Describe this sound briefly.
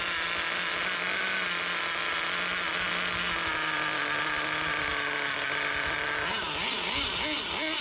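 Small nitro (glow) engine of a 1/10 Kyosho on-road RC car idling steadily.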